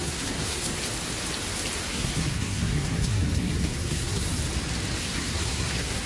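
Heavy rain pouring steadily, with a low rumble swelling between about one and a half and three and a half seconds in.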